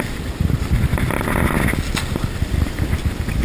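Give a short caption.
Dry reed stalks cracking and splitting as they are cut and prised open with a knife.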